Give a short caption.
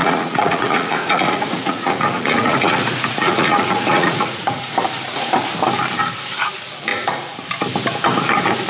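Monkfish kebabs and vegetables sizzling in hot oil in a large steel pan over a gas flame, with the clatter and scrape of the pan being shaken and tossed.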